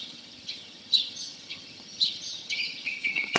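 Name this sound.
birds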